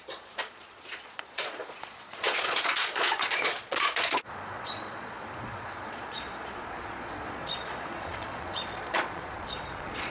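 Black plastic garbage bags stuffed with empty plastic water bottles rustling and crinkling as they are carried, a dense crackle loudest over the second half of it. It cuts off suddenly about four seconds in, giving way to a steady quiet outdoor background with a few faint high chirps.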